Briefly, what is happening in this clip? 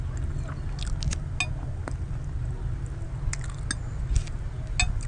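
Eating instant noodles with a fork, with chewing and a few sharp clicks of metal cutlery on a glass plate, over a steady low rumble.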